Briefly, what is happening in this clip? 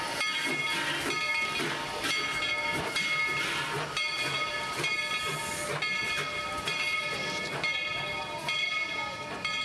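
A steam locomotive moving slowly, hissing steam, with repeated exhaust chuffs and clanks from the running gear.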